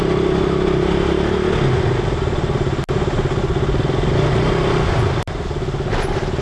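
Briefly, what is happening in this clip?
Motorcycle engine running steadily at road speed, heard from on the bike.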